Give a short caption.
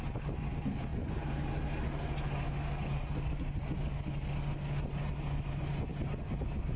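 Heavy truck's diesel engine idling steadily.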